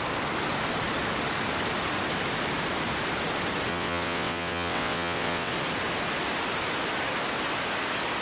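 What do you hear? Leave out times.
Steady rushing airflow hiss on a wing-mounted camera's microphone at flight speed, even throughout with no distinct engine note standing out.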